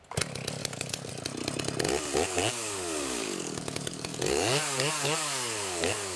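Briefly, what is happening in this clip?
Muffler-modified Stihl MS290 converted to an MS390 with an aftermarket engine, a two-stroke chainsaw.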